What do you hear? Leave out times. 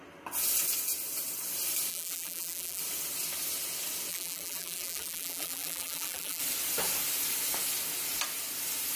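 Chopped onion and carrot sizzling in hot olive oil in a pot.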